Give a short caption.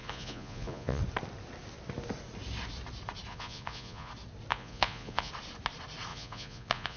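Chalk writing on a blackboard: faint scratching strokes with many short, sharp taps as the chalk meets the board.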